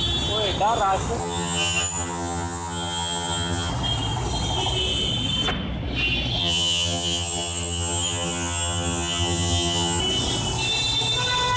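Dense motorcycle and scooter traffic at close range: many engines running together, with high-pitched horn beeps coming and going over the din.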